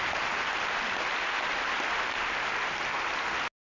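Audience applauding steadily, cut off suddenly near the end.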